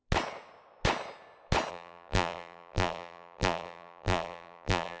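GSG 1911 .22 LR semi-automatic pistol firing a steady string of about nine shots, evenly spaced about two-thirds of a second apart, each with a short ringing decay.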